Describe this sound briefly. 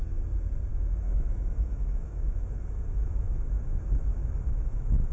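Car accelerating away from a stop, heard from inside the cabin: a deep engine and road rumble that builds as it gathers speed.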